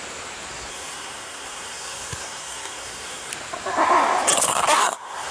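Black-and-white ruffed lemur giving a very loud, harsh call: a burst of about a second and a half starting about three and a half seconds in and cutting off suddenly, over a steady background hiss.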